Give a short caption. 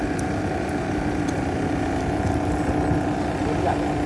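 A boat engine running steadily with an even hum, over wind rumbling on the microphone.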